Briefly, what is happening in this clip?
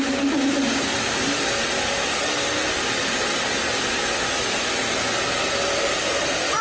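Handheld electric hair dryer switching on and blowing steadily.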